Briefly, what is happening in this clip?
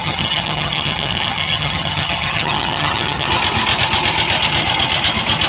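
Two-wheel power tiller's single-cylinder diesel engine running steadily under load with a fast, even chug as the tiller is driven along.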